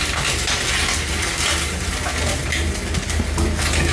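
Egg frying in oil in a non-stick pan: a soft steady sizzle with scattered crackles, with metal tongs clicking and scraping against the pan as they work under the egg.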